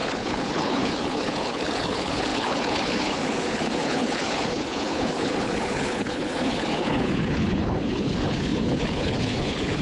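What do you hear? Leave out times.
Wind rushing over an action camera's microphone together with a snowboard's edges scraping over packed snow while riding downhill.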